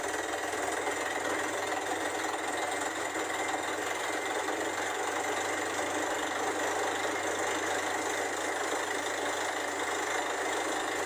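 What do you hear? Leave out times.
Borewell drilling rig running.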